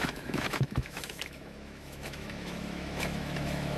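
Two sharp knocks about a second in, then a motor vehicle's engine running at a steady pitch and growing gradually louder as it nears.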